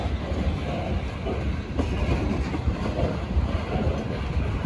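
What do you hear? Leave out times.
Tank cars of a Norfolk Southern ethanol freight train rolling past close by.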